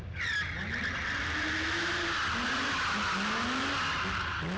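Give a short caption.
BMW M3 Compact rally car drifting.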